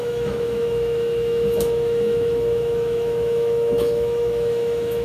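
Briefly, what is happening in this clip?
A steady hum at one fixed pitch, with a few faint clicks.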